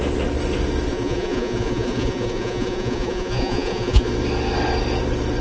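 Steady hum and hiss of a workshop machine running, with one sharp click about three and a half seconds in.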